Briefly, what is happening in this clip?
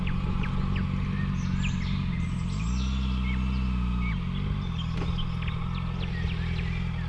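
Honda CBR650F sport bike's inline-four engine running at low revs while ridden slowly along a dirt trail.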